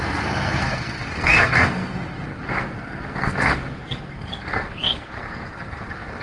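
Scania truck's diesel engine running as it hauls its semi-trailer over grass. Several short, sharp, loud sounds cut in from about one and a half seconds in, and brief high chirps come near the middle.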